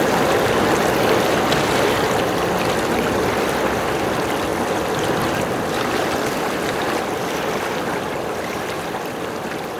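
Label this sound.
water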